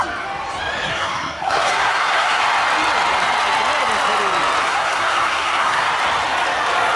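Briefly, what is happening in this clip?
Basketball game on a hardwood gym court: sneakers squeaking and the ball bouncing, with shouts from the spectators.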